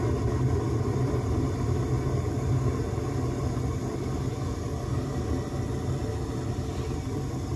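Gas furnace in heating mode with its burners just lit: a steady low rumble from the gas flames and the draft inducer motor.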